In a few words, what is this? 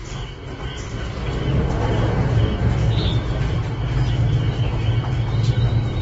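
bird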